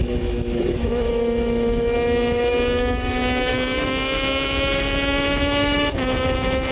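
Suzuki Bandit 650 S's inline-four engine accelerating hard, its pitch climbing steadily through the revs, then dropping suddenly with an upshift about five and a half seconds in. Wind rushes over the microphone throughout.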